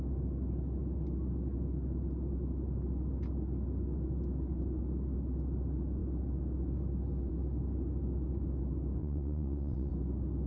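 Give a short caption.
Cabin noise of a Boeing 737-700 in flight: a steady low rumble of its CFM56 engines and the airflow past the fuselage, heard from a window seat by the wing.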